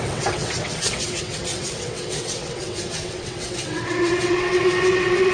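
LMS Black Five steam locomotive moving along the platform with rapid hissing beats, about five a second. About four seconds in, its whistle sounds: a steady blast of several tones that holds on.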